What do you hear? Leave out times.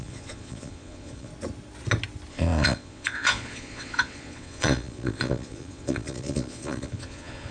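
Irregular clicks and knocks of aluminium timing pulleys and a rubber toothed belt being handled and fitted on an aluminium motor plate.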